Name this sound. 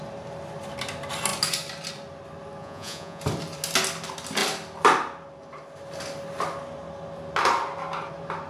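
exhaust fan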